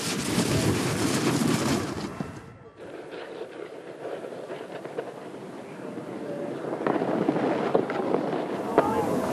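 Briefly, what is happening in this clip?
Snowboards carving and scraping over packed snow, a rough hiss with wind on the microphone and scattered shouting voices.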